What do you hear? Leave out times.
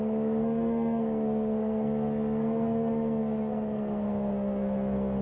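Outboard jet motor on an aluminum jon boat running steadily at high speed, its engine tone rising slightly a few times as the throttle shifts.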